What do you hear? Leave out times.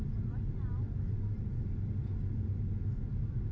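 Steady low cabin roar of a jet airliner in flight, the drone of engines and airflow heard from inside the cabin.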